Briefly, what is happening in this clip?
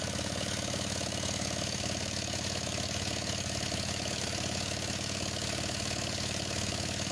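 Rig-mounted pneumatic rock drill hammering steadily as it drills an anchor hole into a stone wall, a dense, even run of rapid blows.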